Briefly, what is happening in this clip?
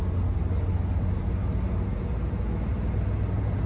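Inside the cab of a 2003 Land Rover Defender 90 Td5 on the move: the 2.5-litre five-cylinder turbodiesel running steadily at cruising speed, with a low hum mixed with road and wind noise.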